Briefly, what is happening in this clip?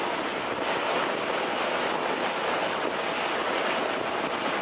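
Steady rush of water and wind heard from aboard a moving passenger boat, with a faint steady engine hum underneath.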